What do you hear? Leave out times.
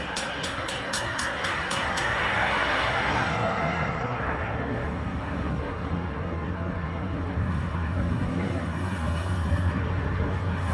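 Diesel-hauled freight train approaching, its engine rumble and wheel noise building steadily.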